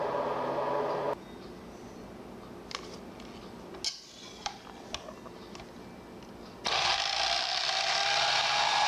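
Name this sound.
hand mixer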